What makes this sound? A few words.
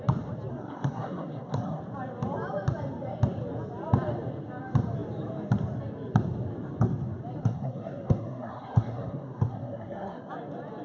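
basketball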